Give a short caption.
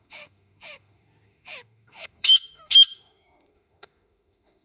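Grey francolin calling.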